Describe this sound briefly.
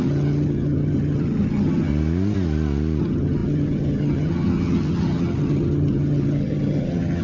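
Stunt sportbike engine held in a wheelie.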